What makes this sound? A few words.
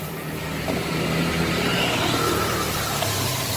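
vehicle engine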